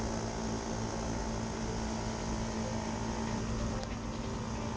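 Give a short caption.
Motorcycle engine running at a steady cruising speed with wind and road noise.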